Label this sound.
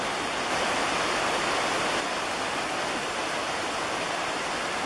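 noise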